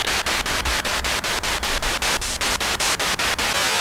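Wonderbox spirit box sweeping through radio stations, heard through a small portable speaker: a hiss of static chopped into short pieces about eight times a second, growing louder near the end.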